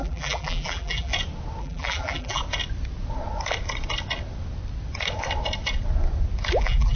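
Bursts of rapid, irregular clicking from a baitcasting reel, cranked in short spurts while a topwater stick bait is twitched back across the surface. There are about six bursts, with short pauses between them.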